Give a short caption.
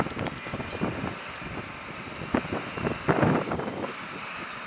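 Blizzard wind gusting and buffeting the microphone in rushing swells.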